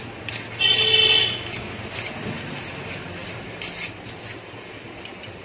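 Knife blade scraping black deposit off a metal rod from a Canon iR2525 photocopier. There is a high squealing scrape right at the start and another about half a second in, then quieter, shorter scraping strokes.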